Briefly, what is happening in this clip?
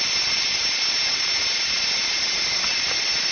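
End mill on a manual vertical milling machine cutting an aluminium plate.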